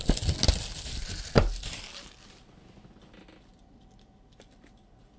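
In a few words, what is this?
plastic wrapper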